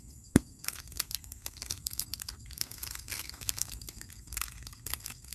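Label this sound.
plastic packet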